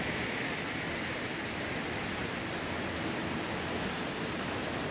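Steady, dense din of a toilet paper converting factory floor, many machines and fans running at once as one even rushing noise with no distinct knocks or tones.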